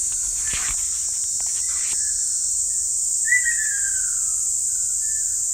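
Steady high-pitched drone of summer insects, with a few faint clicks in the first two seconds and a single short bird call with a falling tail about three and a half seconds in.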